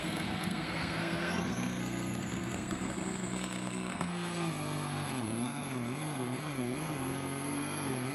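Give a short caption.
Turbocharged diesel engine of a pulling semi truck at full throttle dragging a weight sled.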